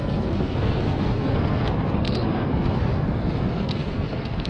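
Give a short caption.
Wind buffeting the camera microphone and mountain-bike tyres rolling over dry leaf litter on a forest trail, with scattered sharp clicks and rattles from the bike.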